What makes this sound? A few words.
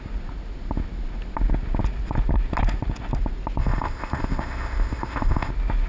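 footsteps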